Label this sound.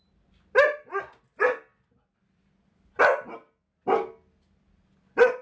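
dog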